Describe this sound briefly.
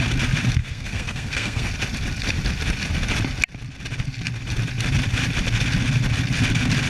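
Speedboat engine running hard at speed, mixed with the rush of water along the hull, a steady roar without a clear tune.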